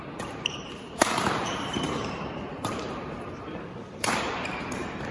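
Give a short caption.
Badminton rally: rackets striking the shuttlecock in several sharp cracks.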